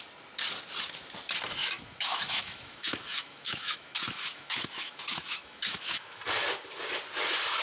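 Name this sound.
snow shovel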